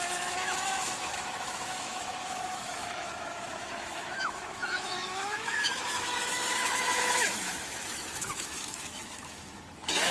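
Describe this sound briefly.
Brushless motor of an RC catamaran speedboat, a Feigao XL 2370kv on a 4S lipo, whining at speed across the water.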